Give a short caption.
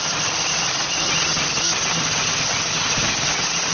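Battery-powered string trimmer running at a steady speed, its line cutting through thick, overgrown grass.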